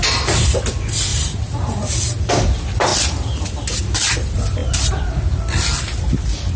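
Short gritty scrapes of a hand working wet cement-sand mortar, a string of separate strokes with the loudest about three and four seconds in.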